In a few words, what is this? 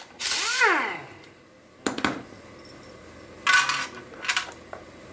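power tool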